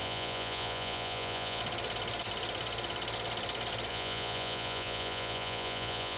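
Home-movie film projector running: a steady mechanical whir with a fast, even clatter, and a sharp click about every two and a half seconds.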